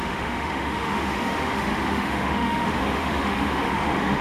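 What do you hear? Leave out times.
Odakyu 3000 series electric train heard from inside a motor car as it pulls away from a station: the Mitsubishi IGBT inverter and traction motors give a whine of several tones climbing steadily in pitch as it accelerates, over the rumble of wheels on rail.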